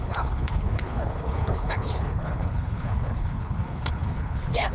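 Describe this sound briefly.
Steady low rumble of wind buffeting the microphone on an open driving range, with faint voices and several sharp clicks scattered through it.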